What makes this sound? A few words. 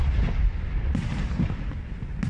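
fireworks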